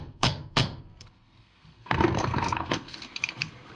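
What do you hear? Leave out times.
Hand-tool work on a storage-box panel and its bolts.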